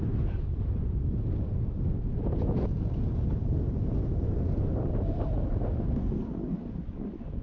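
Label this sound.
wind noise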